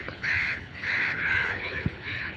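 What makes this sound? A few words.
crow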